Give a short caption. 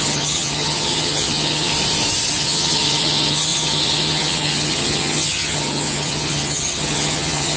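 Loud, steady workshop machinery noise with a strong hiss, a low hum underneath and a faint thin tone that comes and goes.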